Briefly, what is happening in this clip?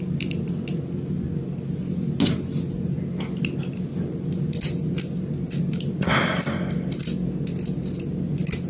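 Scattered light clicks and taps of small die-cast and plastic model car parts being handled and pressed together while fitting the engine, over a steady low hum.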